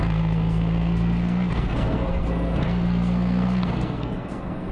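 Audi TT's turbocharged 1.8-litre four-cylinder engine running while the car is driven, holding a steady note that drops away briefly a few times.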